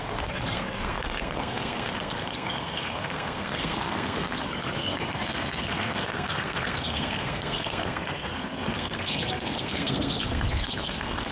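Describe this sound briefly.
Sandfish braising in spicy sauce in a metal mess-kit pan, the liquid bubbling with a steady crackle of small pops.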